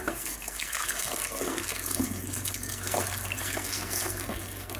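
Kitchen tap running into the sink with splashing, turned off about four and a half seconds in.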